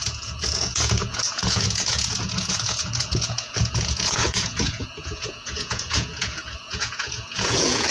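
Package of metal fishing spoons being handled and opened by hand: a run of small, irregular clicks and rustles, with a denser crinkling rustle near the end.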